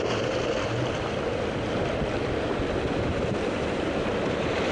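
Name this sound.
wind and waves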